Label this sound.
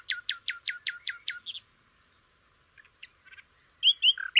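songbird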